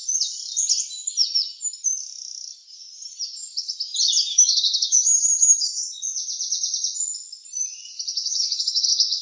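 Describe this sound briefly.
Birds chirping: a continuous chorus of high, rapid trills that swells and dips in phrases with short lulls. There is nothing low-pitched beneath it.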